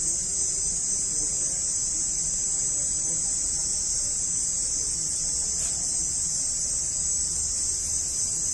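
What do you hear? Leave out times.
Steady, high-pitched chorus of night insects.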